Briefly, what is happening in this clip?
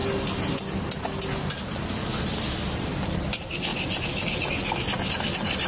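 A flat metal spatula scraping and chopping egg bhurji around an iron kadai in repeated short strokes, over a steady low rumble.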